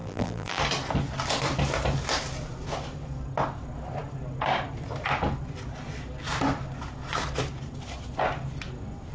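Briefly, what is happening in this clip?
Hands opening a sealed trading-card box: a small knife cutting through the seal, cardboard scraping and sliding on a glass counter, and lids lifted off, giving irregular clicks, taps and scrapes.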